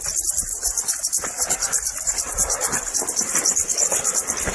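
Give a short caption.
Dense, high, rapidly pulsing chirring of grasshoppers and bush crickets in dry grass, with irregular swishing of footsteps brushing through the tall grass.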